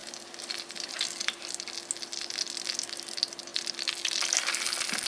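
Hot oil sizzling and crackling in a frying pan as raw curd-cheese patties (syrniki) are laid in one by one; the crackling grows denser toward the end as more patties go in.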